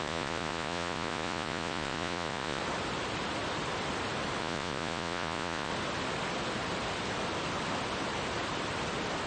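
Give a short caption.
Waterfall and its stream rushing steadily, the water running high.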